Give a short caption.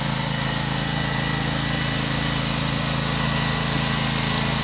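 Husqvarna M-ZT zero-turn mower's Kawasaki V-twin engine running steadily at a constant speed.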